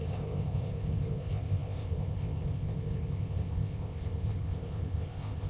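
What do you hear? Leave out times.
Car engine idling steadily, heard close beneath the car at the exhaust pipe and muffler: a loud, even low rumble with no revving. The owner says the muffler needs fixing.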